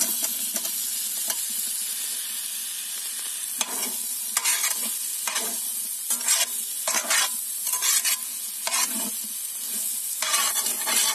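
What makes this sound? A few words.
frying vegetables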